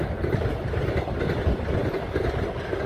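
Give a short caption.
An EP2K electric locomotive and its passenger coaches passing.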